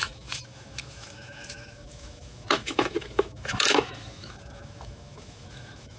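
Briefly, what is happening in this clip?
Small clicks, scrapes and a knock from a paint jar, its lid and an airbrush being handled.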